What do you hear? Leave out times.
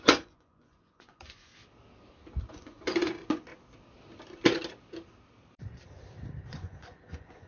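Hard plastic clacks from a Canon LBP113W laser printer being handled.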